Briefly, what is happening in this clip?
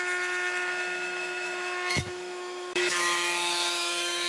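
Thickness planer on a combination jointer-planer running, its steady motor hum overlaid by six passes of a board through the cutterhead.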